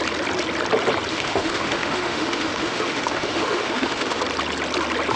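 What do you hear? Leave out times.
Shallow creek water running steadily over rocks, with a few light knocks and splashes as gold-prospecting gear is handled in the water.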